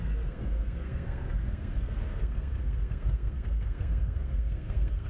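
Passenger jeepney's diesel engine rumbling as it moves past at close range, over the steady noise of street traffic.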